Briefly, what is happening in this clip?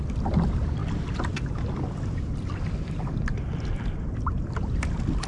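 Wind rumbling on the microphone and water lapping against a kayak's hull, steady throughout, with a few faint scattered ticks.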